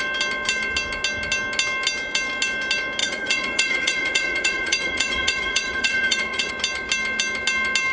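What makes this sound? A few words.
crossing bell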